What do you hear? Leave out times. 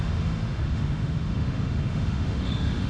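City street traffic: a steady low rumble of passing motor vehicles, easing for a moment a few times.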